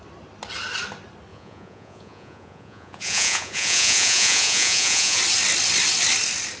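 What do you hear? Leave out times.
Small electric motors and plastic gearboxes of a hand-gesture-controlled stunt RC car whirring as its wheels spin and the car twists and turns on a hard floor.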